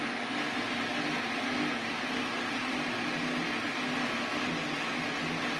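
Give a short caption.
Electric blender-type grinder running at speed, blending garlic cloves with olive oil into a paste.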